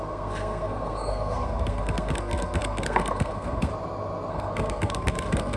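Scattered light clicks and scratches as a kitten's paws and claws and a person's fingers move on a foam play mat, over a steady hum with a few fixed tones.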